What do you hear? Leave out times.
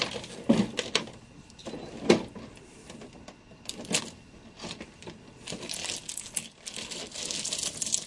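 Clear plastic packaging crinkling and rustling in short, irregular bursts as it is handled and pulled out of a cardboard box.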